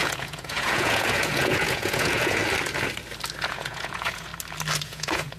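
Crinkly packaging being handled and rustled, loudest over the first three seconds and softer after, with a single sharp click about five seconds in.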